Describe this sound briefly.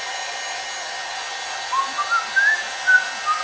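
Electric heat gun blowing steadily.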